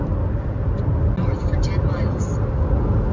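Steady low rumble of road and engine noise inside the cabin of a Honda driving at highway speed, with a short high hiss about two and a half seconds in.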